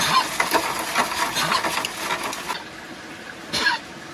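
Wooden stick stirring used frying oil in a foil pot, with oil solidifier being mixed in: a rapid run of scraping and crackling against the foil. It stops abruptly about two and a half seconds in.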